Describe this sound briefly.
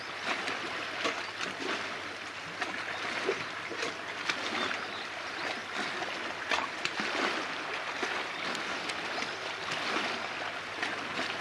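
Small waves lapping and splashing at the water's edge, a steady stream of little splashes and trickles, over a faint steady low hum.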